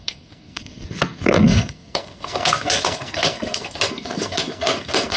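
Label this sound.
water pistol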